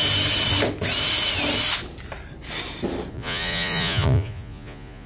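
Cordless drill driving screws through steel angle iron into a wooden tabletop, in three short runs of about a second each. The motor's whine climbs as each run starts and drops as it stops, and a sharp knock ends the last run.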